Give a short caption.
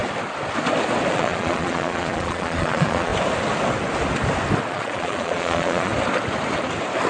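Choppy lake waves lapping and splashing against a rocky shore.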